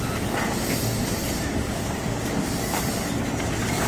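Stationary KRL 205-series electric commuter train standing at a platform with its doors open, its running equipment giving a steady low hum and rumble.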